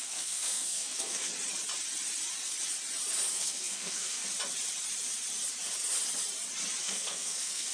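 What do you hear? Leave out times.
Steel nails clattering and jingling continuously as a multihead combination weigher feeds them through its vibrating stainless-steel pans and weigh buckets: a dense metallic rattle made of many small clicks.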